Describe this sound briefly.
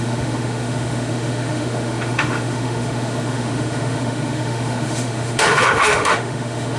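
Plastic kitchenware clattering and knocking as it is handled and set down on a gas stovetop, in scattered knocks with two louder bursts of clatter, over a steady low hum.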